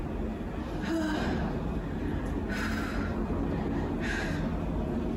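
A woman breathing hard during crunches: three sharp breaths, about a second and a half apart, over a low steady hum.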